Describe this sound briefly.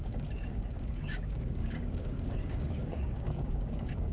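Car driving on a dirt road, heard from inside the cabin: a steady low rumble of engine and tyres on the unpaved surface.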